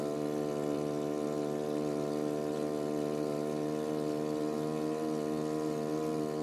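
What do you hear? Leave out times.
Outrigger boat's engine running at a steady speed under way: an even, unchanging hum made of several pitched tones.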